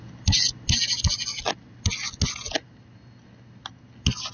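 Stylus tapping and scratching on a tablet surface while handwriting: a string of sharp taps, each followed by a short scratchy stroke, with a pause of about a second past the middle.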